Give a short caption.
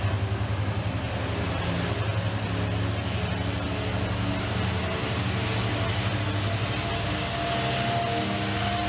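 Bombardier TRAXX AC electric locomotive accelerating away with its train: a deep steady hum under whines from its traction equipment that climb slowly in pitch as it gathers speed.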